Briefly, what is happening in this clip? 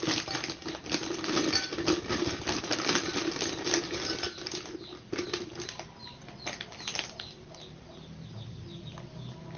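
Fish crackers poured into a tall glass jar.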